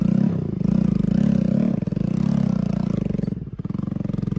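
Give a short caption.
Bajaj Pulsar NS200's single-cylinder engine running loud under way through a knocked, damaged silencer that makes it very loud.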